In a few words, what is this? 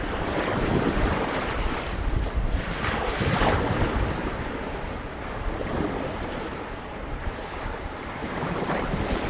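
ocean waves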